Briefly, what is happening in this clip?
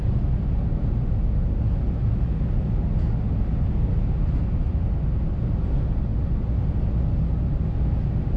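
Steady low rumble of a passenger train running at speed, heard inside the cab car CDTX 6962: wheels rolling on the rails.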